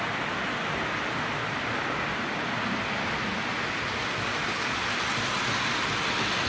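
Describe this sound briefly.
O gauge toy trains running on three-rail tinplate track.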